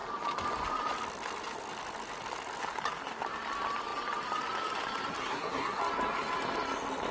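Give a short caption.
Electric bike being ridden: tyre and wind noise with a faint motor whine that drifts up and down in pitch.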